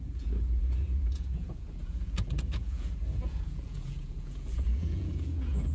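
Off-road vehicle engine running under load on rough terrain. It swells with throttle about half a second in and again near the end, with a few sharp knocks in between.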